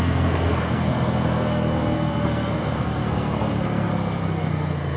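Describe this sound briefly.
Sport motorcycle's engine running at a steady speed under heavy wind rush.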